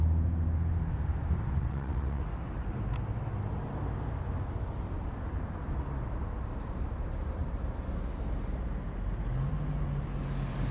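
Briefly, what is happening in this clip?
Road traffic: cars driving through an intersection, a steady hum of engines and tyres.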